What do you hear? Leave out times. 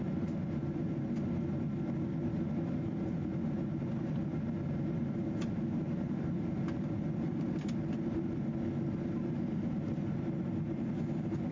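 Steady cabin noise inside a Boeing 777-200ER in flight: the deep rush of airflow and the hum of its two Rolls-Royce Trent 895 engines, even and unchanging, with a few faint clicks.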